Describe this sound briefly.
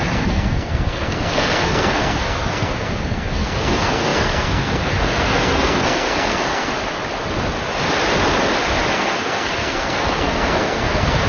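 Wind buffeting the camera microphone over the wash of small waves, swelling and easing in gusts.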